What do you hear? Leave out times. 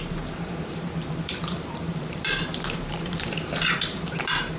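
Metal fork clinking and scraping against a plate during eating.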